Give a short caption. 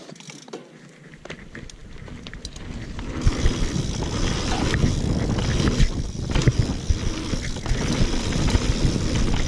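Mountain bike ridden down a dirt singletrack, heard from a camera mounted on the rider.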